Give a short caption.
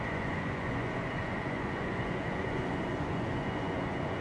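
Lockheed C-5 Galaxy's four General Electric TF39 turbofans at takeoff power: a screaming high-pitched whine over a steady roar as the aircraft rolls, lifts off and climbs away.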